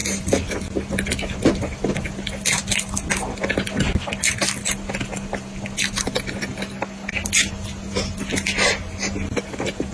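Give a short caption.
Close-miked eating of a soft sponge cake roll: bites, wet chewing and mouth smacks, many short, irregular clicks, with a low steady hum underneath.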